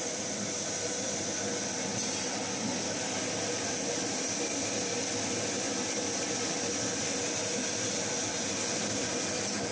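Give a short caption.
Automatic toilet-roll packing machine running: a steady mechanical clatter with a continuous high hiss, easing off briefly a few times.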